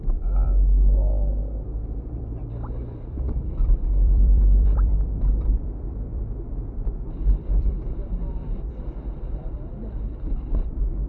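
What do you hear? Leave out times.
Car driving slowly along a street, heard from inside the cabin: a steady low rumble of engine and road noise.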